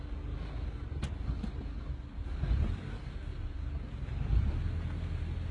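Steady low rumble of a car engine and road noise, with a sharp click about one and a half seconds in and a couple of heavier low thumps later on.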